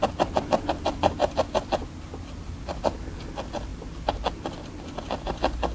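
Single felting needle stabbing quickly and repeatedly into wool fibres on a felting pad: faint sharp ticks about six a second, thinning to a few strokes in the middle and speeding up again near the end. Light, shallow strokes that only compact the fibres.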